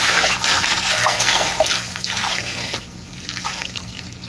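Water spraying down and splashing into a plastic crate, streaming out through its slatted sides. Heavy for about the first three seconds, then lighter dripping and trickling.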